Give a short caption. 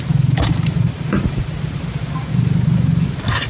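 Handling noise: scattered light clicks and rustles.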